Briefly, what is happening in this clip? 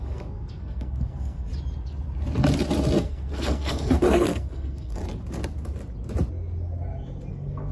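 Rustling and crinkling of trash being handled and moved about, in two spells.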